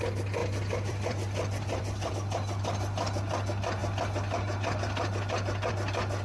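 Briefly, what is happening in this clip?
Electric-motor-driven chaff cutter running, its flywheel blades chopping green fodder with a fast, even clacking over the steady low hum of the motor.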